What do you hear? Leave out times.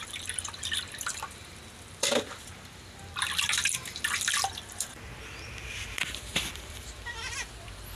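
Water splashing and dripping in a string of short, irregular splashes as water is poured and scooped by hand from a plastic bucket and tub onto a wet concrete floor.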